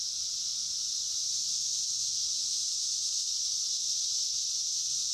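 Chorus of 17-year periodical cicadas: a steady, dense high-pitched buzz that swells a little toward the middle.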